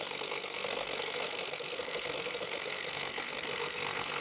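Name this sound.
impact driver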